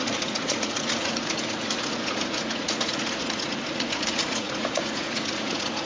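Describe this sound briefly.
HO scale model trains running on the layout: the locomotives' small electric motors and gears whirring, with rapid clicking of the wheels over the track.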